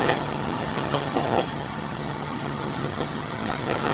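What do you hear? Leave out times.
Heisei Chikuho Railway 400-series diesel railcar pulling away, its wheels clicking over the rail joints as the running sound fades steadily into the distance.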